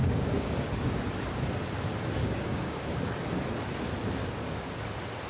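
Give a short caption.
Heavy rain falling steadily with rolling thunder.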